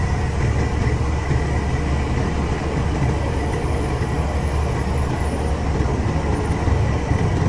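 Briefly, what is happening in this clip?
Grove TM1500 truck crane's diesel engine running steadily with a low rumble, a faint thin steady whine above it.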